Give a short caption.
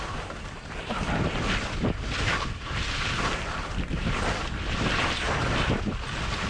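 Wind buffeting the microphone of a skier's action camera, over the scrape and rasp of skis cutting through chopped, tracked snow, with a louder swish at each turn.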